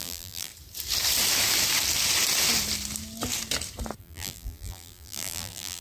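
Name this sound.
leaves rustling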